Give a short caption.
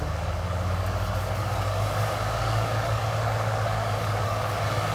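Heavy diesel engine of a working machine under changing load, its note rising and falling in about five surges.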